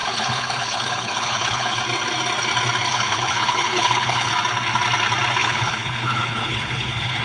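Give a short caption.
Model class 37 diesel's DCC sound decoder playing the locomotive's English Electric engine under power through its small onboard speaker, mixed with the model running along the track.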